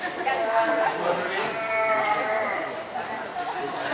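People's voices with drawn-out, wavering, high-pitched vocal sounds, several held for about a second.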